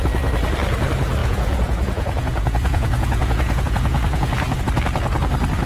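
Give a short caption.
Steady, fast-pulsing rotor noise of a camera drone's propellers as it hovers in place.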